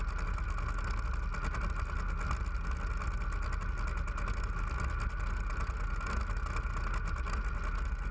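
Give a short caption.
Top Fuel hydroplane drag boat's supercharged V8 engine idling loudly and steadily at close range, with a deep rumble.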